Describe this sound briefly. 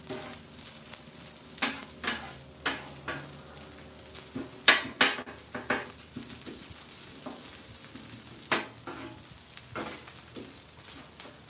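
Rice and eggs sizzling on a Blackstone flat top griddle. Steel spatulas scrape and clack sharply against the griddle plate as the rice is chopped and pushed around.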